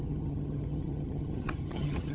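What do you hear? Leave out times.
Car heard from inside the cabin: a steady low rumble with an even engine hum.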